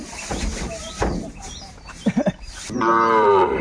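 A Sahiwal calf lets out one long moo about three seconds in, its pitch falling slightly. Before it come a few short knocks.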